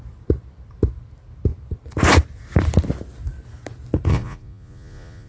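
Handling noise: irregular scrapes, clicks and rustles as a handheld phone is moved around close to a stand fan. The loudest scraping bursts come about two seconds in, over a faint low hum.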